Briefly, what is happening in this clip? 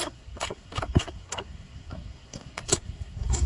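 Socket ratchet clicking as a screw is driven into a lawn mower's plastic baffle.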